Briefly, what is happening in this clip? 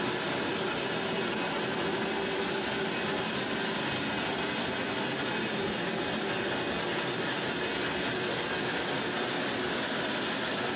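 Hot-water carpet extraction with a Rotovac 360 rotary wand.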